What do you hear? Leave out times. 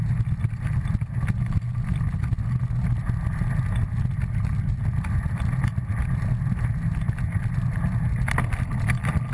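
Steady loud low rumble of a vehicle ridden fast along a leaf-covered dirt trail, with small irregular jolts and rattles.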